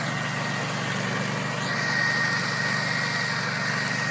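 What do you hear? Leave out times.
Orec Rabbit RM980F 4WD ride-on brush mower running as it cuts through tall, dense grass and weeds, with a steady high whine over the engine. It grows gradually fainter as it drives away.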